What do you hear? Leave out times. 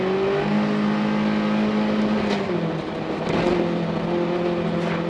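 Rear-wheel-drive folk-race car's engine heard from inside the cabin, revving up and dropping back over and over as it is driven hard through gear changes and corners on a gravel track.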